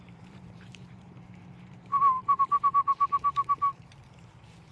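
A loud whistled call: one short note that dips slightly, then a quick run of about a dozen even notes at the same pitch, roughly nine a second, stopping after under two seconds.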